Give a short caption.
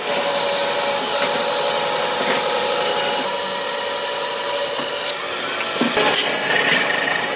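Power tools working on wood: a steady, high-pitched abrasive grinding noise.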